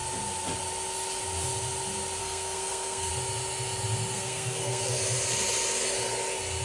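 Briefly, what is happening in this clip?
Power inverter running under a load of several hundred watts.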